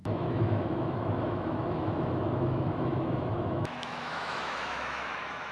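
Steady outdoor background noise, a loud rumble with no clear pitch. About three and a half seconds in it drops suddenly to a quieter, thinner hiss.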